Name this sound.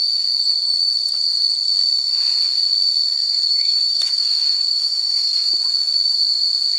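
insects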